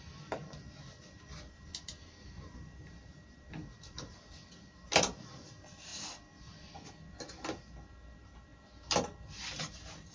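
Scattered light knocks, taps and scrapes of a sheet of MDF being shifted into place on a wooden rail and an F-clamp being set on it, the loudest knocks about five and nine seconds in.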